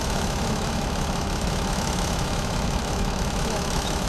The Bus 200E is driving from Kobanya Kispest, the terminal station of metro line 3, to the airport. The bus is making many noises. Recorded with a Tascam DR-100.